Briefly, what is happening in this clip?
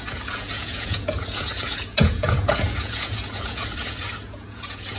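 Wire whisk stirring flour and wet ingredients into waffle batter in a stainless steel bowl: a steady scratchy rustle, with the whisk knocking against the bowl a few times.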